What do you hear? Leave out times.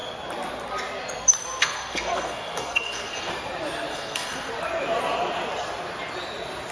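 Table tennis ball clicking off paddles and the table during play.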